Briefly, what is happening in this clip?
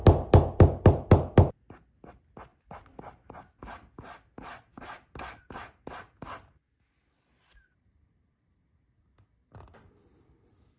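Sanding block rubbed back and forth along the stitched edge of a leather wallet. About a dozen fast, loud strokes come first.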